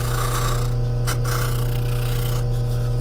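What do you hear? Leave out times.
RIKON bench buffer running with a steady low hum. The edge of a KYDEX plastic carrier is pressed against its polishing wheel in short rubbing, rasping bursts.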